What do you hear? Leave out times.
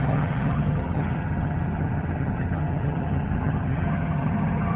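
Skid-steer loader's engine running steadily.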